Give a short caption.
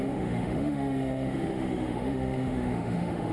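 Motocross dirt bike engine heard up close from the bike itself, revving up and dropping back over and over as the rider opens and shuts the throttle and shifts around the track.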